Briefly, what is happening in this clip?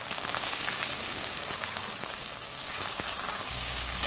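Sliced onions sizzling in hot mustard oil with whole spices in a metal kadai.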